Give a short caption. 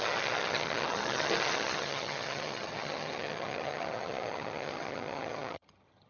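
Subaru Forester e-Boxer SUV driving through a muddy, puddled track.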